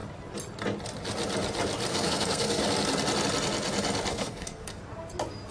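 Sewing machine stitching one short run of fast, even stitches. It starts about a second in and stops after about three and a half seconds, with a few separate clicks before and after.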